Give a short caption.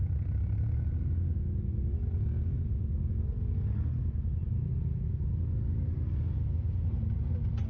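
Side-by-side UTV engine running under way, its revs rising and falling over a steady low rumble.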